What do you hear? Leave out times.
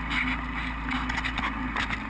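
Small fishing boat's motor running steadily at low speed, a low hum.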